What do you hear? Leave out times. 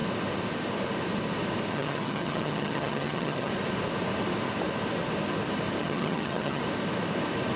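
Steady rushing noise inside the flight deck of a Boeing 757-200ER on final approach. It is a constant blend of airflow and engine noise, with a couple of faint steady tones above the rush.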